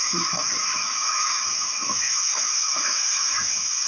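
Boiled meat pieces frying in hot oil with browned onions, a steady sizzle, with a few sharp clicks of a metal slotted spatula against the aluminium pot as it is stirred.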